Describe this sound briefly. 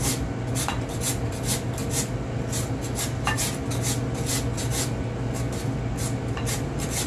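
Cucumber being julienned on a handheld wooden julienne slicer.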